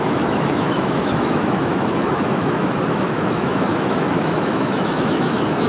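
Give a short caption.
Steady rushing outdoor noise with high chirping calls over it.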